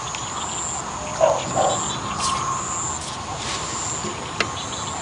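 Insects trilling high and steadily in repeated pulses, with a short two-note bird call about one and a half seconds in and a few light clicks.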